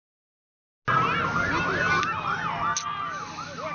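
Several emergency-vehicle sirens sounding at once. One yelps rapidly up and down, about four times a second, while others hold a steady or slowly rising tone. They cut in suddenly about a second in, after silence.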